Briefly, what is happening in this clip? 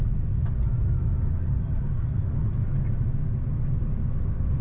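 Car driving on a dirt road, heard from inside the cabin: a steady low rumble of tyres and engine, with a few faint ticks.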